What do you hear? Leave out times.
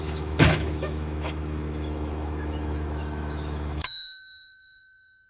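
Birds chirping over a steady low hum.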